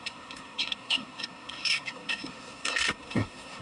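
A thin metal shielding can on a radiosonde's RF transmitter board being worked off with a small tool: a string of small metallic clicks and scrapes, with a louder cluster of clicks about three seconds in. The can is press-fitted, not soldered, and comes away stiffly.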